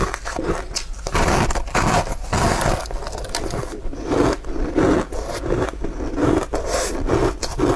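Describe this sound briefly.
Close-up eating sounds: biting and chewing crunchy sugar-coated fried sweets, a dense run of crackling crunches.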